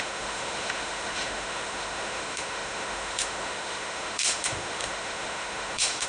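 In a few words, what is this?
knocking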